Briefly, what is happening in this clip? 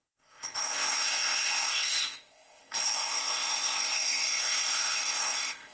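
Bench grinder with a small metal part held against its wheel: two loud grinding passes.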